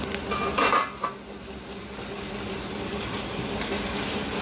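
A metal clank on a steel kadai about a second in, then a wooden spatula stirring thick egg curry in the kadai over a low flame, against a steady hiss.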